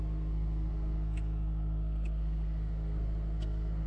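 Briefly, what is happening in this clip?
Skid steer's engine running steadily, heard from inside the cab with the air conditioner blowing. A few faint clicks come as the overhead control knobs are turned.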